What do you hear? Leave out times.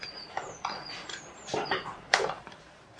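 Knife blade scoring round a thin plastic drinks bottle as the bottle is turned, giving irregular sharp clicks and scratchy scrapes. Short runs of high, falling chirps come and go behind them.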